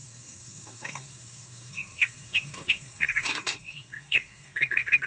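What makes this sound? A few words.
bird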